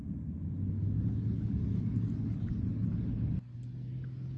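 Engine of a rally pickup truck running hard as it speeds away across loose dirt, heard as a steady low rumble. About three and a half seconds in, the sound drops suddenly in level and settles at a slightly higher pitch.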